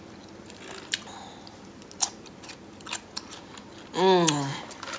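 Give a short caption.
Crunchy biting and chewing of a Kool-Aid-soaked dill pickle, in scattered crisp crunches.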